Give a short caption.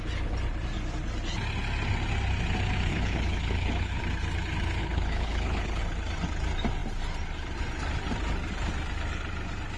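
Diesel engine of a JCB 3DX backhoe loader running steadily while it digs and loads mud.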